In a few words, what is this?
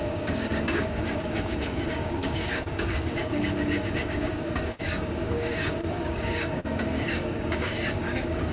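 scraping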